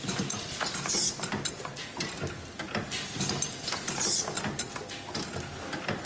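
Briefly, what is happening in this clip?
LED bulb automatic glue-dispensing machine running through its cycle: steady mechanical clicking and clattering from its rotary table and actuators.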